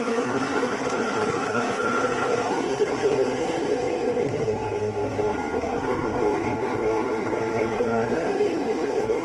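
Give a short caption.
Motorcycle engine running steadily at highway cruising speed, with wind and road noise; its pitch drifts gently up and down with small changes in speed.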